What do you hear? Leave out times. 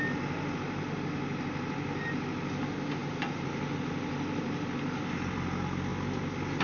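JCB 3DX backhoe loader's diesel engine running steadily under load while the backhoe digs soil and swings to a dump truck.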